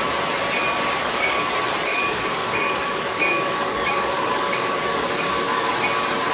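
O-gauge model passenger train running along the track: a steady rolling rumble with a faint, regular high tick about every two-thirds of a second.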